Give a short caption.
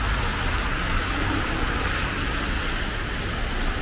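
Road traffic noise on a city street: a steady wash of passing cars and engines.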